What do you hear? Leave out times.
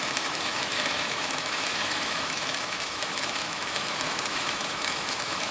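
Stick (MMA) welding arc crackling steadily as a 3.2 mm 60-series electrode burns along 3 mm steel plate on DC from a Parweld XTM 221Di inverter. The crackle stays dense and even without breaks, the sound of a stable running arc.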